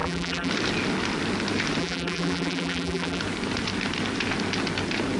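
Wood fire of a burning pyre crackling, with many small irregular snaps over a steady rushing noise and a low steady hum beneath.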